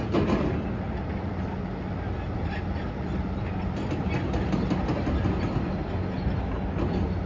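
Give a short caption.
Crawler bulldozer working on concrete rubble: a diesel engine running steadily under continual clanking and rattling.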